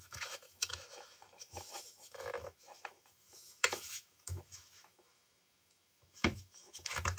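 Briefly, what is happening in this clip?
A saw chain and guide bar being handled and fitted to a Makita UC4041A electric chainsaw by hand.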